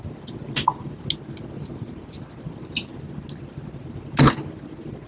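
Small handling clicks and ticks from an X-Acto knife and fingers working the cut outer jacketing off a cable end. The ticks are scattered and faint, with one sharp click about four seconds in and two quicker clicks just after.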